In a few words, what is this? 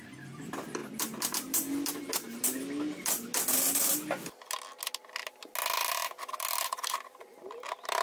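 power tool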